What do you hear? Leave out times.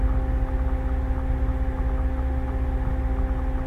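Room tone: a steady, faint electrical hum with a low rumble and light hiss, unchanging throughout.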